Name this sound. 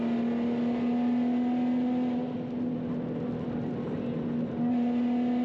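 car exhaust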